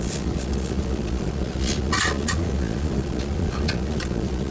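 Steady low hum with a few faint clicks, and one short, sharp click about two seconds in followed by a smaller one, like small parts being handled on a workbench.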